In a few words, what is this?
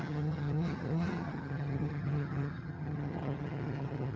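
snowmobile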